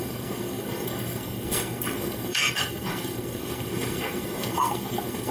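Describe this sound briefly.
A spoon and dishes clinking while spices are added and mixed, a few sharp clinks at a time.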